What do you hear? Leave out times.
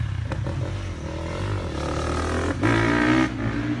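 Car engine revving hard.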